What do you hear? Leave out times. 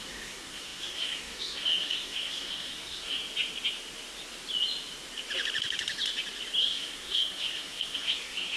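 Background bird chorus: many small birds chirping and singing in quick, high notes throughout.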